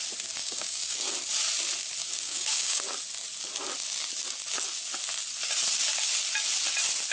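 Chopped onions sizzling in hot olive oil in a cast iron pot, with the light knocks and scrapes of a wooden spoon pushing them off a cutting board and stirring them.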